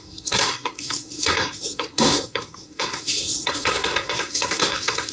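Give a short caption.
Plastic-gloved hands rubbing marinade over a raw whole chicken: irregular crinkling and rustling of the thin disposable gloves and squishing of the sauce-coated skin, with a few louder knocks.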